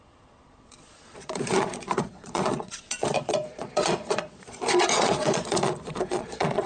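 Stepper motor drivers being handled and slid about on the floor of a sheet-metal enclosure, scraping and knocking irregularly from about a second in.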